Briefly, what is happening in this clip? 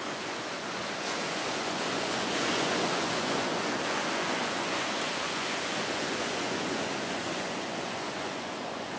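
Ocean surf breaking and washing up the beach: a steady rushing that swells and eases slowly.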